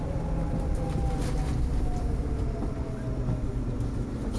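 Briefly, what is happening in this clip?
Running noise inside the cab of a dual-voltage tram-train on the main line.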